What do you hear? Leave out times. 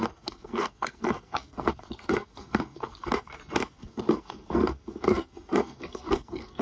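Close-miked chewing of chalk.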